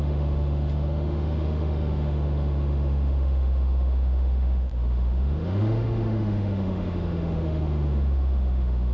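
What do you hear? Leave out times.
2000 Chevrolet C5 Corvette's LS1 V8 on its stock exhaust, running at a steady high idle just after a cold start.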